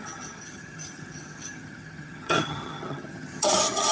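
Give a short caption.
Copper boiler shell and flux brush being handled and set down on a steel bench plate.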